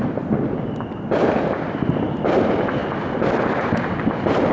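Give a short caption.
Aerial fireworks going off in quick succession.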